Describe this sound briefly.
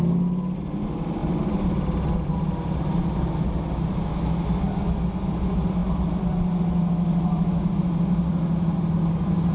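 Sunbeam Tiger's Ford V8 heard from inside the car, running steadily at parade-lap pace.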